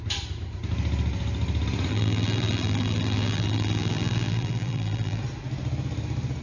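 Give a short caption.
Small motorbike engine running as the homemade three-wheel cargo vehicle pulls away under load and rides on, its note rising and falling with the throttle.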